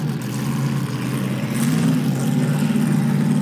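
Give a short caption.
Mud bog buggy's engine running hard under load through the mud, its pitch swinging with the throttle.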